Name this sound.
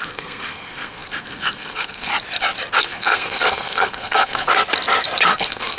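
dog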